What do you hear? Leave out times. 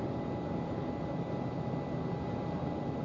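Steady jet engine and airflow noise heard inside an airliner cabin during the climb after takeoff.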